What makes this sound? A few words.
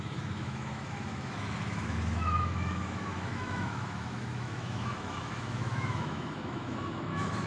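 traffic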